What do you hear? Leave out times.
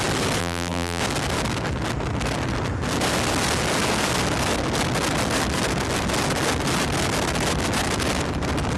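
Heavy wind rushing over the microphone of a motorbike travelling at highway speed, with the engine's drone and road noise underneath, steady throughout.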